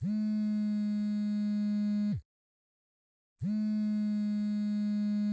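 An iPhone buzzing on a wooden table with an incoming call: two long buzzes of about two seconds each, about a second apart, each sliding up in pitch as it starts and down as it stops.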